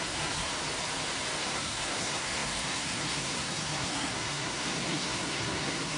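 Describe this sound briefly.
Wilmop 50 compact floor scrubber-dryer running steadily as it is pushed across the floor: a constant motor and suction hiss with a low hum.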